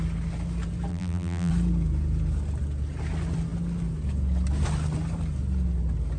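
Off-road Jeep's engine running steadily at low revs, heard from inside the roll cage, its pitch rising and falling a little as it crawls over a rutted dirt trail. A few brief knocks and rattles from the vehicle over the ruts, one about half a second in and another about four and a half seconds in.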